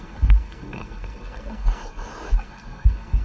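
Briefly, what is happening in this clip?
Scuba diver's breathing heard underwater.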